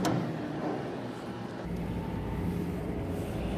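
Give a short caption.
Metal clanks and knocks with a short ring, from the steel door handles and locking bars of a shipping container being worked, over a steady hum.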